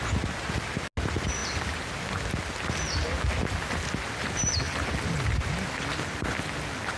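Light rain falling on vegetation, a steady hiss with scattered drops ticking close by. A bird repeats a short, high, down-slurred call a few times, about a second or two apart.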